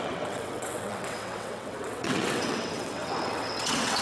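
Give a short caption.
Table tennis rallies: the ball clicks sharply off the paddles and the table in quick back-and-forth exchanges, with pauses between points. Voices carry in the large hall.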